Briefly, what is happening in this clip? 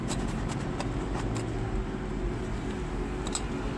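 A steady low mechanical hum with a few short, light clicks and knocks scattered through it.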